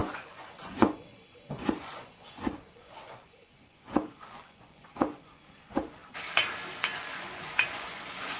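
A large kitchen knife chopping dill on a wooden cutting board, one chop roughly every second. About six seconds in, cubes of meat sizzle in oil in a saj pan, with a wooden spoon stirring and clicking against the pan.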